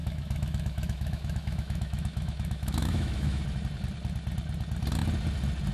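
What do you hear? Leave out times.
2011 Harley-Davidson Forty-Eight Sportster's 1200 cc V-twin idling through a Vance & Hines Blackout 2-into-1 exhaust with its standard baffles, a steady low rumble.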